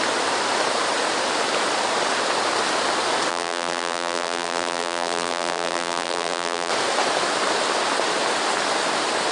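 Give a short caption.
Heavy rain falling steadily on a palm-thatched roof and the sandy ground around it, an even hiss with a few sharper drips here and there.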